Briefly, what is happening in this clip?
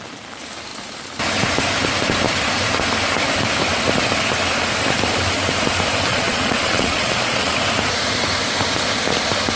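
Steady rain falling on a camping tarp and tent fabric: a continuous hiss with many sharp individual drop hits. Its character changes abruptly a few times as the view moves between surfaces.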